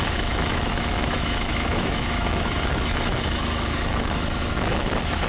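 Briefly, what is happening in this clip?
Vehicle engine running steadily under way, heard loud from inside the cab together with road noise.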